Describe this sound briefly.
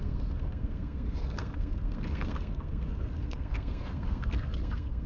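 Striped bass splashing at the surface beside a kayak while it is fought in and handled: many short splashes and knocks over a steady low rumble.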